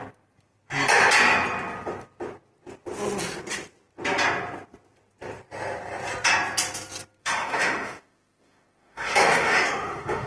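Corrugated steel rolling shutter rattling and clattering in about seven separate bursts as it is pushed and levered by hand and with a rod.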